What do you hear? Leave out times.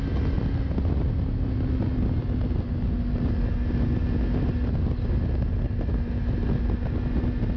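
Yamaha MT-03 motorcycle engine held at steady high revs at highway speed, about 130 km/h, with heavy wind buffeting on the microphone.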